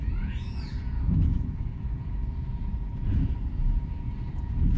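Onboard running noise of a VR Sm4 electric commuter train at speed: a steady low rumble with a faint constant whine, and three heavier low surges about two seconds apart.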